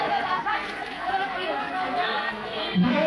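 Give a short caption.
Crowd chatter.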